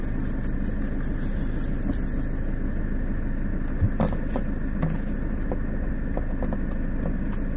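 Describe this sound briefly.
Steady low machine-like hum, with a few light knocks and scrapes as soil is cleaned off the base of a cep (porcini) with a knife and a brush.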